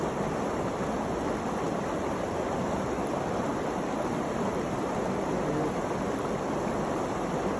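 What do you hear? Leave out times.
Creek water flowing, a steady even noise with no breaks.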